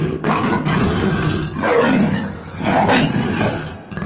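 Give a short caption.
Big cat roaring and growling: a run of long, rough roars that rise and fall in pitch, swelling several times.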